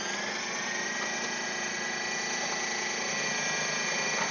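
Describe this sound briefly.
A few light handling clicks.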